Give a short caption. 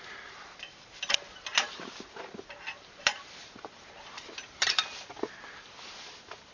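Irregular metallic clinks and knocks of iron chains and iron rungs as they are gripped and bumped during a climb up a rock face. There are about a dozen sharp clinks spread unevenly, a few of them ringing briefly.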